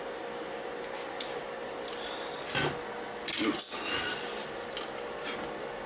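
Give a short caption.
A small 12-volt extractor fan hums steadily while tissue paper is handled with light clicks and rustles.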